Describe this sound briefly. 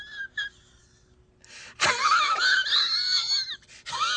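A high-pitched, wavering vocal wail in several drawn-out stretches, rising and falling in pitch.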